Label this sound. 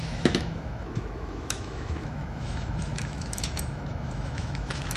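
object handling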